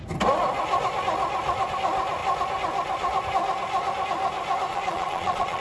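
A 1949 Dodge truck's flathead straight-six being cranked over by its starter motor. It kicks in abruptly about half a second in and turns steadily, with a steady whine from the starter.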